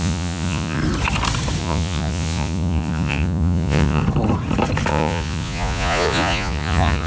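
Tall grass rustling as it is pushed aside, with scattered sharp clicks and knocks from metal tongs, the strongest a little past halfway, over a low steady rumble.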